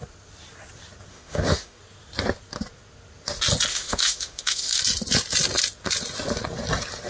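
Kitten scrabbling at and climbing into a reusable fabric shopping bag, the bag rustling and crinkling. A few separate soft knocks come first, then a dense run of crackly rustling from about halfway through.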